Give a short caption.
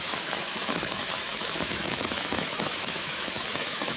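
Steady rain falling on forest foliage: an even hiss, dotted with many small drop hits.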